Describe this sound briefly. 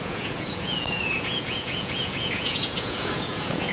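Birds chirping faintly in the background: short repeated calls.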